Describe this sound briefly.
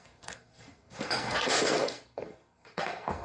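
Metal frame bars of a hoverboard go-kart seat attachment clanking and clinking against each other and a wooden floor as they are set out.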